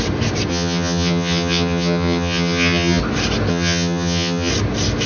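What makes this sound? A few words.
wiping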